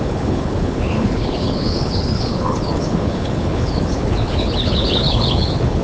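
Small birds calling over a faint, steady outdoor hiss: a few scattered chirps, then a rapid trilling phrase a little past the middle.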